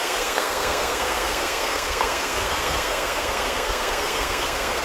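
Klamath River running fast over a rocky riffle: a steady, even rush of water.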